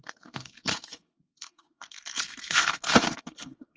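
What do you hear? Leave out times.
Football trading-card packs being torn open and the cards handled by hand.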